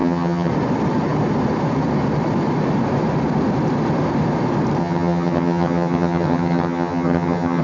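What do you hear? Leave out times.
Steady cabin noise of a Boeing 767-300ER airliner in cruise, heard from a window seat beside the engine: a constant rush of jet engine and airflow that holds level throughout.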